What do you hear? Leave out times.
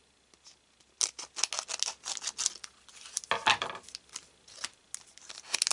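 A trading-card booster pack wrapper being crinkled and torn open, in bursts of crackling.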